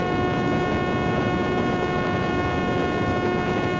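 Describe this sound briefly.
Steady drone of a propeller motor in flight, holding one pitch throughout, over a rush of air.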